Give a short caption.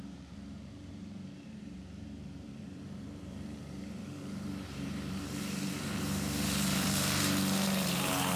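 Britten-Norman BN-2 Islander twin-propeller aircraft running its engines at high power on its takeoff roll: a steady propeller drone that swells slowly.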